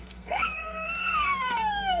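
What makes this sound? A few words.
vocal cry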